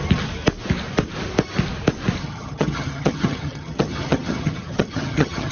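Aerial fireworks going off in a rapid, fairly even run of sharp bangs, about three a second.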